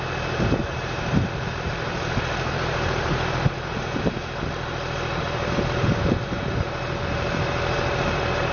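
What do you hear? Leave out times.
CASE W20C wheel loader's diesel engine running while the loader arm and bucket are worked hydraulically, with a steady high whine over the engine hum and scattered short knocks.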